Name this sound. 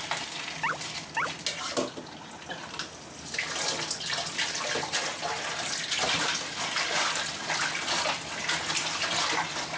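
water tap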